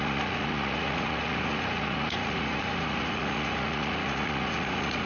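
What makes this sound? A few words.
hand tool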